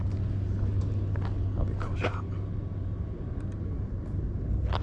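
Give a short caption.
Outdoor ambience.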